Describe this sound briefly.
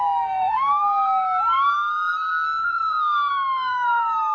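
Emergency vehicle sirens.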